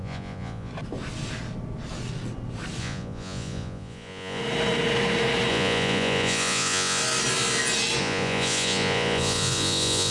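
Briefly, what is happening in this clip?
A few knocks of plywood being set on the saw table.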